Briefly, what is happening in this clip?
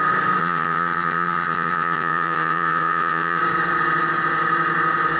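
Ski-Doo snowmobile engine running steadily under way on a trail.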